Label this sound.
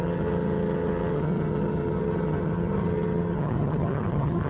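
race truck engine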